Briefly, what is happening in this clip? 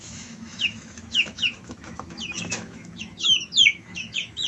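A brood of 20-day-old Silkie chicks peeping continuously, many short falling peeps overlapping one another.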